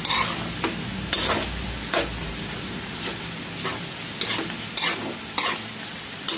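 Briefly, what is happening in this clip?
A metal spatula scraping and turning pork intestines in a metal wok.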